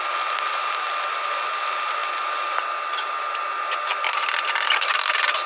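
Steady hiss of a stick-welding arc burning an E7018 low-hydrogen rod, ending about three seconds in. Then a run of metallic clatter and knocks as the welded steel plate is handled.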